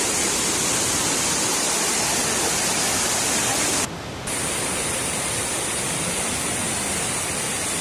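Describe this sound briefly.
Water of a waterfall and stream rushing and splashing over rocks: a steady, loud wash of noise.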